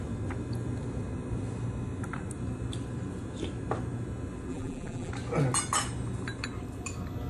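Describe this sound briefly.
Metal fork tapping and scraping against a plate in scattered light clinks.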